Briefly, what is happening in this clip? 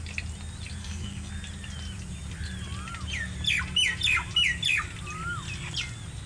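Several birds calling and chirping, with short sweeping calls throughout.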